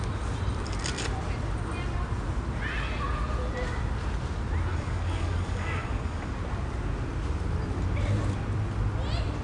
Beside the playground, Jacobystraße, Berlin, Germany - Beside the playground and the parked cars
Residential apartment blocks start very close to the concrete expanse of Alexanderplatz and the huge roads of the area. Once inside surrounded by the multi-storey buildings it is a different, much quieter, world, of car parks, green areas, trees and playgrounds. The city is very present at a distance. Sirens frequently pass, shifting their pitch at speed. But there is time for the children, rustling leaves and footsteps, even an occasional crow or sparrow.